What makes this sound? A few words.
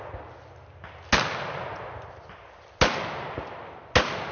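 shotgun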